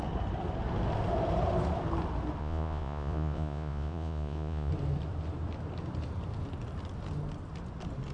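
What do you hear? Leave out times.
Amsterdam city tram running along the street: a steady low rumble of wheels and running gear.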